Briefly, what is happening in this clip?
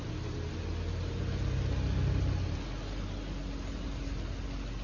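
Steady hiss of rain falling, with a road vehicle passing.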